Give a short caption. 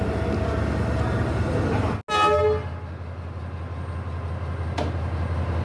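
D19E diesel-electric locomotive's engine running beside the platform.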